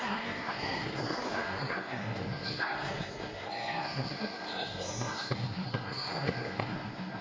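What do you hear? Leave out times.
Basketball game on a hardwood gym court: a ball bouncing as it is dribbled, over a steady mix of players' and spectators' voices calling out, echoing in the large hall.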